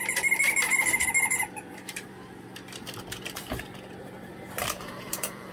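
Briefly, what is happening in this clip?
A cockatoo attacking a toy.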